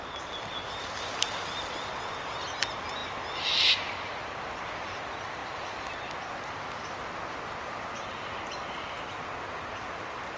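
Steady outdoor hiss with two sharp clicks, then one short harsh screech from a white cockatoo about three and a half seconds in, the loudest sound.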